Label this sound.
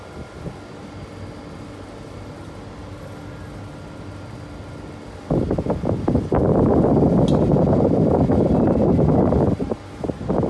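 chafing dish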